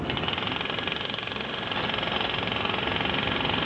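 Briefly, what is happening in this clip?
Construction work: a mini excavator's engine running under continuous rapid hammering, as of concrete being broken, which lets up briefly a few times.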